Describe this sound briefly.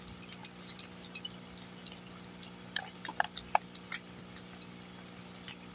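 Cat licking and chewing wet beef-and-gravy pâté.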